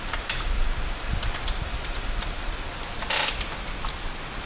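Computer keyboard keys tapped in short, irregular clicks as a password is typed.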